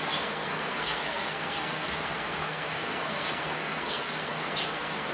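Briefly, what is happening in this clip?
Sparrows chirping in short, high, repeated notes over a steady outdoor background.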